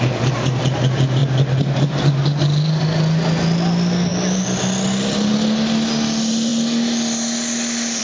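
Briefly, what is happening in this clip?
Pro stock pulling tractor's turbocharged diesel engine at full power under load while pulling the sled.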